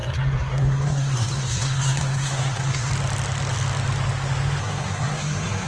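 Shallow creek water running steadily, with a steady low rumble underneath.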